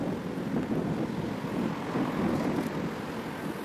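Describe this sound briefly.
Steady wind rush on the microphone of a handlebar-mounted camera on a moving bicycle, with city traffic running underneath.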